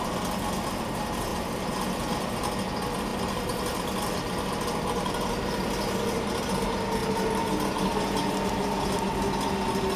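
SMRT C151 train pulling into an underground station behind platform screen doors, its motor whine falling in pitch as it slows, growing a little louder over the second half. A steady low hum runs underneath.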